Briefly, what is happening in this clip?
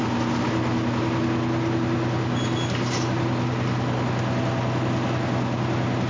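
Diesel engine and road noise of a moving route bus, heard from inside the passenger cabin: a steady low drone over a continuous rumble.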